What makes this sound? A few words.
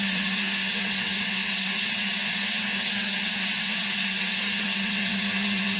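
CNC router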